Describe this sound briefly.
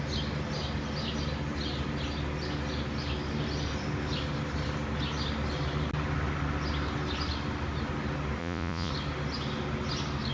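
Small birds chirping, with short high chirps coming irregularly throughout, over a steady low hum.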